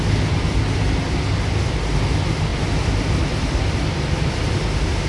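Cabin noise inside a Goninan K-set double-deck electric train running at speed: a steady low rumble with a hiss, from the wheels on the rails and the running gear.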